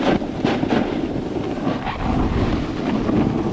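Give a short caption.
Wind buffeting a helmet or chest-mounted action camera's microphone during a snowboard run, mixed with the board's base and edges hissing and scraping over packed, chopped-up snow in uneven surges.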